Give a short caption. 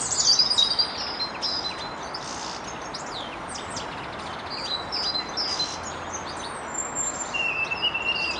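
Small birds chirping and calling in short clusters of quick, high notes, over a steady background hum of outdoor noise.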